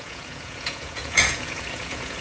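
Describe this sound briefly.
Onion-tomato puree masala frying in oil in a pan while it is stirred.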